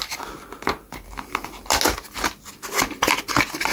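A small cardboard pocket-knife box being handled and opened by hand: scattered light clicks and taps of the card, with short papery scrapes near the end.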